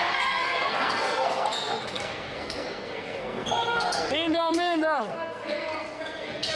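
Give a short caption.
Basketball bouncing on a hardwood gym floor amid steady crowd chatter in a large, echoing gym.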